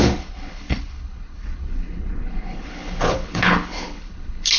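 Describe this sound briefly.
Hand tools working thin bell wire: irregular sharp snips and clicks from wire cutters and a crimper pressing spade connectors onto the wire, with rustling of the cable between them.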